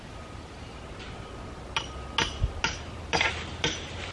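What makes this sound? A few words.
hammer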